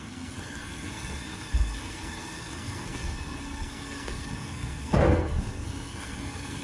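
Lego Mindstorms remote-control car driving on a hardwood floor: its electric drive motors and plastic gear train whine steadily. A single loud thump comes about five seconds in.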